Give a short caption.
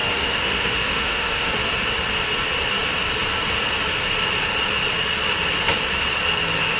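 Steady hiss of steam from a standing Somerset & Dorset Joint Railway 7F 2-8-0 steam locomotive, No. 53809, held at an even level throughout.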